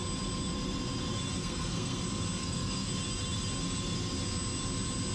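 Helicopter engine and rotor running steadily: a dense, even rumble with a constant high whine over it.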